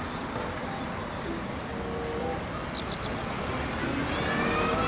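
Single-deck city bus driving through a road junction, its engine running over steady traffic noise and growing louder about four seconds in as it passes close. A short rising and falling whine comes about five seconds in.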